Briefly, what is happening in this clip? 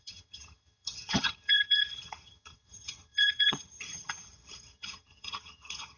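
Gloved hand scraping and crumbling loose soil in a dug hole.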